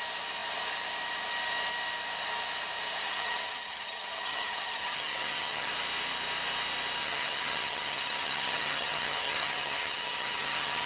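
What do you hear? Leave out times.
Lucas portable sawmill running steadily while it saws a slab off a large log: a constant engine drone with a steady high whine over it.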